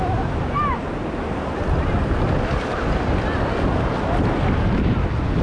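Surf washing up on a sandy shore, with wind buffeting the microphone and the mixed voices of a beach crowd; a short high-pitched call or shout rises above it about half a second in.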